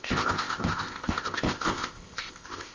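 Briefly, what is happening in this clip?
Gloved punches landing on an Everlast heavy bag in irregular flurries of thuds.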